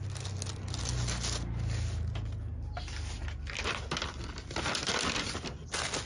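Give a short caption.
Tissue paper and kraft paper rustling and crinkling by hand as a folded garment is wrapped and fitted into a paper envelope.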